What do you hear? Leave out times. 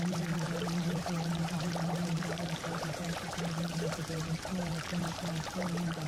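Running water, a steady pouring, stream-like rush with fine trickling detail, over a low steady hum that breaks off briefly now and then.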